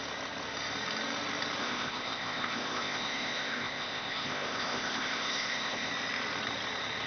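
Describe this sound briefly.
Car engine idling with its air intake removed, the open throttle body drawing in air with a steady hiss and a steady high whistle while water mist is sprayed in to decarbonize the engine.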